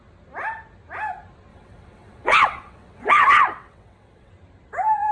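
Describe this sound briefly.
Poodle puppy giving a string of short, high-pitched barks and yips, about a dozen in all, a few of them drawn out and falling in pitch like a whine.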